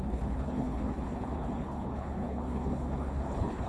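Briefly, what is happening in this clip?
Single-engine Cessna 172M Skyhawk's four-cylinder Lycoming piston engine and propeller droning steadily as the aircraft flies overhead.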